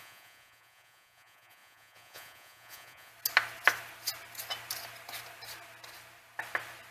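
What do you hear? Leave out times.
Metal screw bands being twisted onto filled glass half-pint canning jars: clusters of sharp clicks and clinks of metal on glass, with short gaps between jars.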